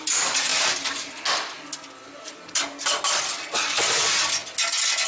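Metal engine parts clinking and clattering in irregular knocks and rattles as they are handled for the hot tank, with a longer hissing rush about four seconds in.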